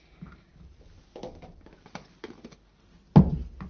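Knife cutting a chili on a plastic cutting board: a few light knocks and taps of the blade, then one much louder thump past three seconds in.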